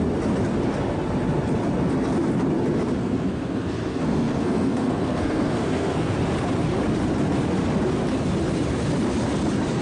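Freight train's autorack and tank cars rolling by on jointed track, a steady heavy rumble of steel wheels on the rails. The last car passes in the second half, and the rumble carries on as the train rolls away.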